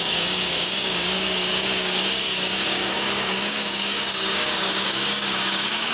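Allis-Chalmers Light Super Stock pulling tractor's turbocharged diesel engine running flat out under the load of the sled, with a high whine over it. The engine note holds steady and climbs slightly in pitch near the end.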